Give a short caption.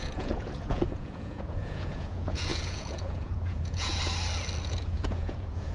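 Daiwa Saltist spinning reel whirring in several short spurts under the pull of a hooked snook.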